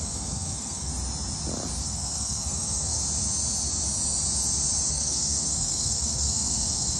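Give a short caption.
Insects chirring in a steady, unbroken high-pitched drone, with a low rumble underneath.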